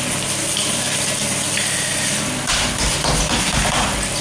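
Hands patting and pressing a ball of corn-flour dough flat on a plastic sheet: a quick run of pats beginning a little over halfway through.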